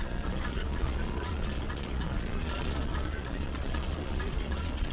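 Vehicle driving over a rough, unpaved gravel road, heard from inside the cabin: a steady low rumble of engine and tyres under a constant clatter of cabin rattles.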